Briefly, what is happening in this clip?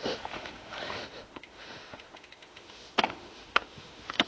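Mountain bike riding over a rough dirt and gravel trail: tyres crunching over stones and leaves, with frequent clicks and rattles from the bike.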